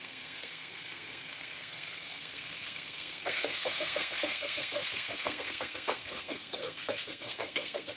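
Thick tomato chutney sizzling steadily in a metal kadai. About three and a half seconds in, a steel spoon starts stirring and scraping the pan: the sizzle gets louder and quick clicks of spoon on metal run through it.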